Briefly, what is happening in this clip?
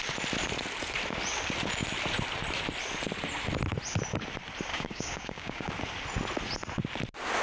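Shallow stream running over rocks.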